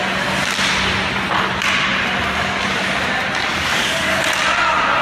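Scattered sharp clacks of hockey sticks striking the puck and ice, the loudest about two seconds in. Underneath is the steady noise of an ice arena and a low hum that stops partway through.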